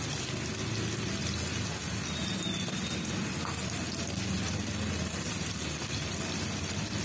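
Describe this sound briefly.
Flour-coated chicken pieces deep-frying in canola oil in a wok.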